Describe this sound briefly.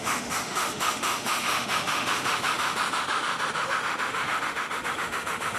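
H0-scale model steam locomotive's sound decoder chuffing in a regular rhythm.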